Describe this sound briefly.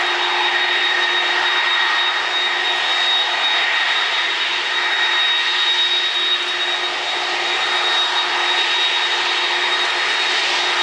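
Jet airliner engines running steadily: a loud rush with a steady high whine over it.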